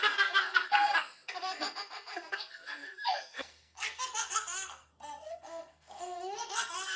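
Babies laughing: a baby laughing hard in quick bursts, then after a cut about three and a half seconds in, another baby laughing and squealing over a low steady hum.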